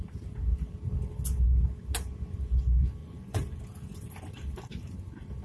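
Low rumble of an Airbus A350's cabin noise as the airliner taxis onto the runway, swelling twice, with two sharp clicks.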